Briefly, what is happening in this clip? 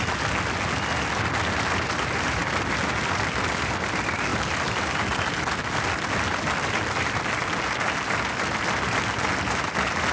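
Large studio audience applauding: dense, continuous clapping at a steady level.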